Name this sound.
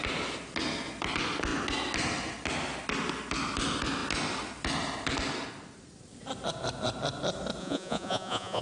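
tap dancing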